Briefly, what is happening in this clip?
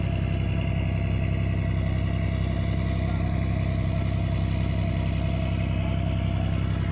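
Fishing boat's inboard engine running steadily at a constant speed: a low, even drone.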